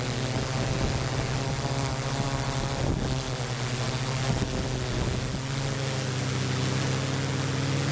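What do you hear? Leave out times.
Yuneec Typhoon G quadcopter's motors and propellers running in flight, heard up close from the camera on the drone itself: a steady buzzing hum whose pitch shifts as it manoeuvres.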